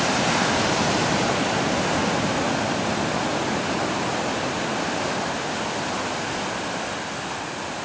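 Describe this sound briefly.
Caribbean Sea surf breaking against the shore: a continuous rush of waves and foaming white water.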